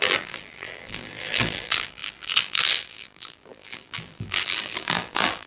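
Handling of DVD discs and plastic DVD cases: a series of irregular clicks, taps and short rustles as a disc is lifted from a DVD player's tray and put into its case and the cases are moved about on a table.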